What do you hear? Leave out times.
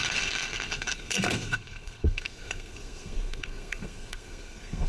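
Fireworks shells in mortar racks being fired by hand with a road flare: a string of sharp bangs at irregular intervals, some in quick pairs.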